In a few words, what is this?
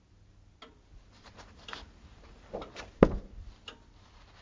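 clock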